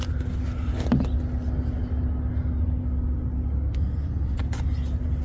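Vehicle engine idling with a steady low rumble and hum, with one sharp knock about half a second in.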